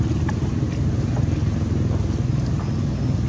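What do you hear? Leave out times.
Steady low droning hum of a running motor, with a few faint clicks here and there.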